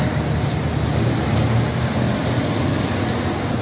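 Steady low rumble with no distinct events.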